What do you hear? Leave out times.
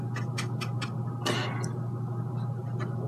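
Small irregular ticks and clicks of a fine brush working oil paint on a painting panel, with a few louder clicks scattered through, over a steady low room hum.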